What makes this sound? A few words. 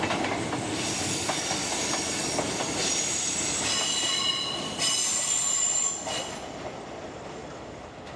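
train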